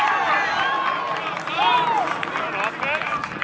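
Voices at an outdoor lacrosse game shouting short calls, several overlapping.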